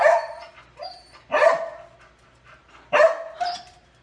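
A dog barking: three sharp barks about a second and a half apart, with a quieter one between the first two.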